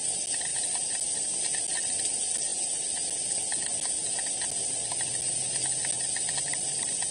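Steady hiss with faint scattered ticks, light rain falling on and around the nest as heard through a nest camera's microphone. A faint low hum comes in about five seconds in and fades a couple of seconds later.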